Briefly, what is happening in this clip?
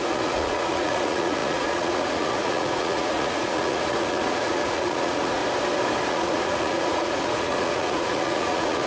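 Blow dryer running steadily on a dog's coat: a constant rush of air with a steady whine of several tones from its fan motor.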